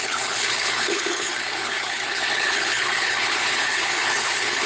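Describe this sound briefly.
Vibratory bowl feeder running: a steady electric hum under a continuous metallic rattle as spikes are shaken along the bowl's spiral track.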